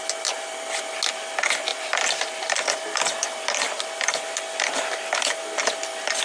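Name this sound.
wooden drawer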